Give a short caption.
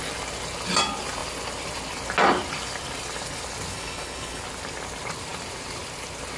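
Pork simmering in broth in a pan, a steady low bubbling hiss.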